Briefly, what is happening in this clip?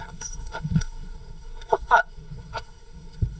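Canada geese honking in short repeated calls as a flock flies over.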